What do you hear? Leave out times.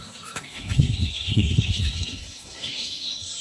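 Birds chirping and calling, many short overlapping chirps.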